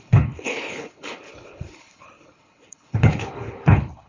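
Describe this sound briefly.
A dog playing with a toy on carpet.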